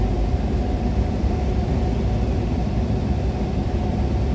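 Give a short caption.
Rotax 912 flat-four engine and propeller of a PS-28 Cruiser light aircraft in flight, a steady drone heard from inside the cabin.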